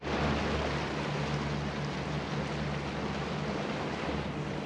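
Motorboat running across open water: a steady low engine drone under a constant rush of wind and water, cutting in after a split-second of silence.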